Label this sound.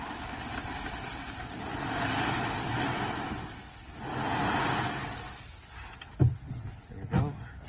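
wood chips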